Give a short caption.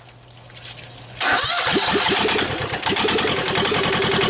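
Yanmar 2GM two-cylinder marine diesel starting: after a short quiet stretch.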